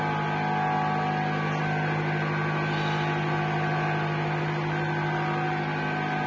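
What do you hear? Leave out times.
Concrete pipe-making machine and its feed conveyor running while concrete is placed into a vertical RCC Hume pipe mould.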